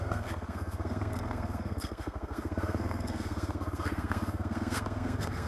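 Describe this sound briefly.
Suzuki DR-Z400S single-cylinder four-stroke engine running steadily while the bike is ridden over rocky single-track, with scattered clicks and knocks.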